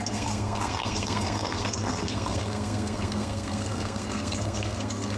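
Coffee pouring faintly from a glass coffee-maker carafe into a metal tumbler, a thin trickle of liquid, over a low steady hum.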